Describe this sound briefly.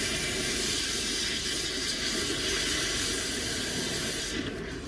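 High-pressure drain jetter running: a steady rush and hiss of water as the jet hose works through a blocked drain pipe, with spray escaping from the open pipe fitting, clearing the blockage.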